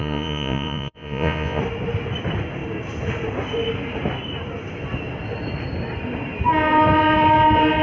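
Passenger train running slowly, its wheels rumbling on the track with a faint steady whine. About six and a half seconds in, a locomotive horn starts a long, steady blast that is the loudest sound.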